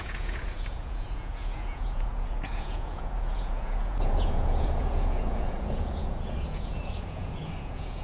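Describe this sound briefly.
Outdoor backyard ambience: faint high bird chirps over a low rumble.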